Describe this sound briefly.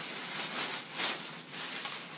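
Wrapping paper rustling and crinkling in uneven handfuls as it is pulled out of a packed backpack.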